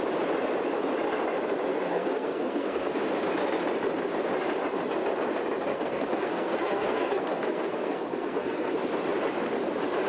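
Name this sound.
freight train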